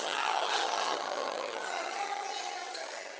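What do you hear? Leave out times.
Wrestlers' bodies slamming and thudding onto the ring canvas, several sharp impacts scattered through, over shouting voices from the crowd in a large hall.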